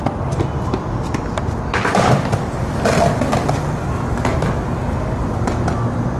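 Skateboard put down on concrete with a loud clack about two seconds in, then wheels rolling with a low rumble and a few more knocks of the board and feet.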